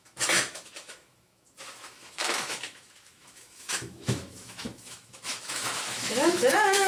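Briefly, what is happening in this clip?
Inflatable air-column plastic packaging rustling and crinkling as it is handled and pulled off a plastic-wrapped box, in a string of irregular crackles.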